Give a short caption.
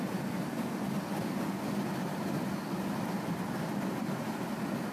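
Steady low rumble of a car driving at highway speed: tyre and wind noise.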